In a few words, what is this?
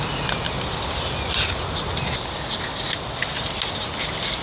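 wooden sticks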